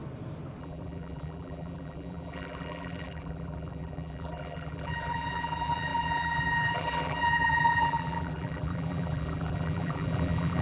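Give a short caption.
AGE-30 diesel locomotive approaching at speed and sounding its horn.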